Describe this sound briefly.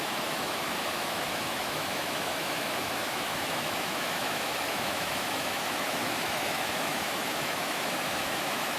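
Waterfall cascading down stepped rock ledges into a pool: a steady, unbroken rush of falling water.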